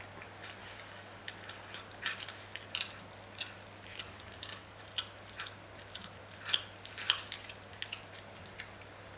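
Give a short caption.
Sphynx cat chewing whole raw day-old chicks.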